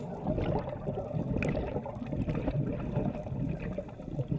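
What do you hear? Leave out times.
Underwater sound on a scuba dive: muffled churning of water and bubbles against the camera, with a steady hum, and two louder hissing rushes of exhaled bubbles.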